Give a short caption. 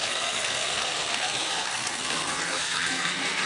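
Interskol angle grinder with a metal-cutting disc cutting into iron bars, a loud steady grinding hiss.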